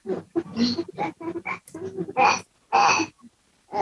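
A person's faint, breathy voice sounds in short bursts over a video-call line, with silences between them.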